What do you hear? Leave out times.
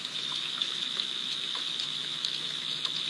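Steady chorus of night insects, a constant high-pitched drone over a soft hiss, with scattered faint clicks.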